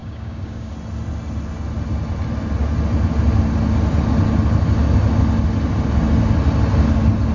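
V 60 diesel shunting locomotive's engine running under way, heard from the cab, growing louder over the first few seconds and then holding a steady low drone with a hum.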